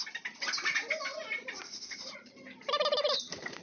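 Chickens being shooed across a concrete floor: scuffling and scraping noises, with a short loud squawk about three seconds in.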